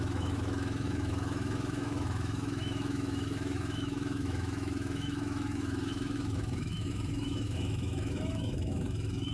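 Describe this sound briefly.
Small engine of a katinting outrigger boat running at a steady, unchanging speed, a constant drone heard from on board while the boat cruises.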